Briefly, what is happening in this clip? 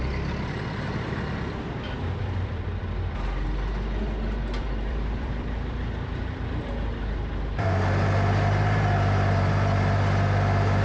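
Tractor engine running steadily.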